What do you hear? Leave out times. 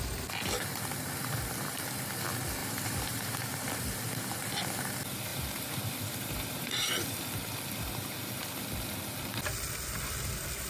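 Creamy garlic sauce with salmon fillets sizzling steadily in a frying pan, with a couple of brief scrapes of a spoon against the pan as the sauce is spooned over the fish.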